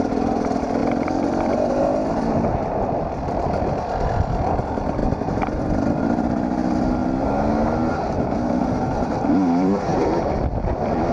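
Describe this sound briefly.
Dirt bike engine running under way, its pitch rising and falling again and again as the rider works the throttle and gears.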